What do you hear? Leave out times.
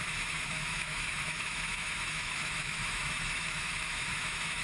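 Motorcycle running at steady road speed, heard from a camera mounted on the bike: an even mix of engine and wind rush that holds unchanged throughout.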